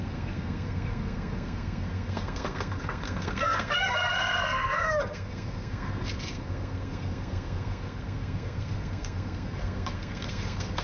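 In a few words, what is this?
rooster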